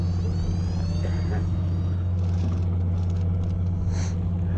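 Fishing boat's engine running steadily with a low drone, with a faint high whine rising in pitch near the start.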